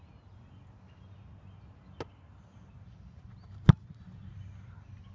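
An American football being punted: one loud, sharp thud of the kicker's foot striking the ball nearly four seconds in. A fainter sharp click comes about two seconds in.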